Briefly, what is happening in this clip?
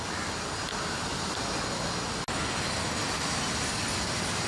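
Steady street traffic noise.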